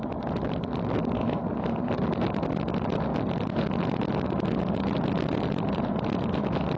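Steady rush of wind buffeting a bike-mounted action camera's microphone on a fast road-bike descent at about 30 mph.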